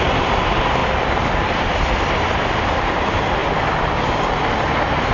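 Steady rush of wind and road noise from a Honda CB750 motorcycle cruising at speed on a wet road, its air/oil-cooled inline-four engine running under the wind.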